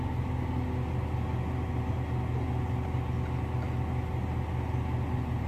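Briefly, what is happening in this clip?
Mobile crane's diesel engine running steadily, a constant low drone with a few steady tones above it.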